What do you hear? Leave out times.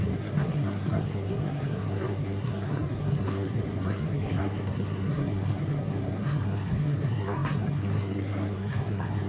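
Indesit IDC8T3 8 kg condenser tumble dryer running mid-cycle: a steady low hum from the motor and turning drum, with scattered light clicks.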